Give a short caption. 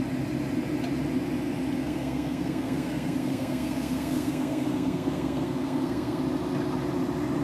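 Diesel engine of a JCB backhoe loader running steadily under load at a constant pitch while the backhoe arm digs.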